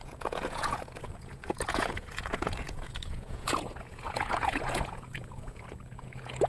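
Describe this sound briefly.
Hands digging and scraping through sand and handling small plastic toys: scattered scrapes and light clicks, with a low steady hum underneath.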